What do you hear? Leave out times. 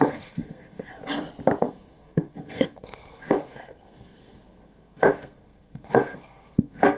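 Kitchen knife cutting raw potatoes into thick sticks.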